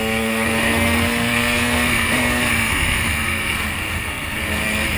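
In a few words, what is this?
motorcycle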